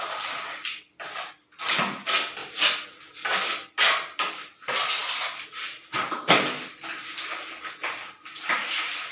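Steel trowel scraping and spreading cement mortar along the edges and joints of ceramic wall tiles, in irregular strokes.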